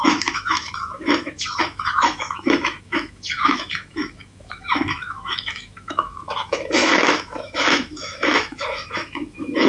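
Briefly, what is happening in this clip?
Crushed ice being chewed.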